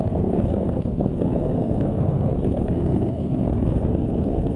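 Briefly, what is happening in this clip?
Wind buffeting a GoPro's microphone, mixed with tyre rumble, as a bicycle rides fast down a snow-dusted dirt road. The noise is loud and steady, with no engine note.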